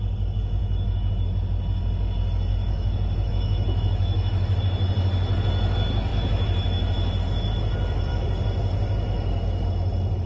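Diesel-hauled passenger train pulling in close alongside: the locomotive's engine gives a low, steady drone while the wheels and brakes let out a steady, high squeal as the train slows at the platform.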